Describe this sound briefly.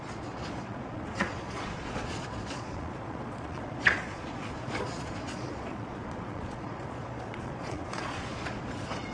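Pages of a large glossy art book being handled and turned, paper rustling softly.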